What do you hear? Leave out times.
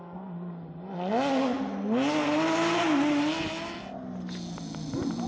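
Porsche 911 rally cars' flat-six engines at speed: the note falls away as a car drives off.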